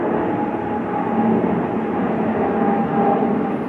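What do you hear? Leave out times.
United Boeing 777 climbing after take-off.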